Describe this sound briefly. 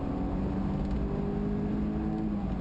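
2001 Honda S2000's stock-exhaust four-cylinder engine heard from inside the cabin with the top up, accelerating onto the interstate.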